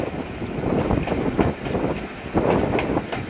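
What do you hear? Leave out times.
Class 26 diesel locomotive on the move, heard from its cab side window: a continuous rumble of wheels on rail with frequent irregular clicks from the track, and wind rushing past the microphone.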